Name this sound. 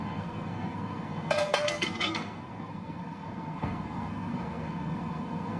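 machine hum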